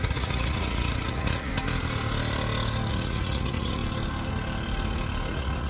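Motor vehicle engines running at close range at low speed, a steady low drone.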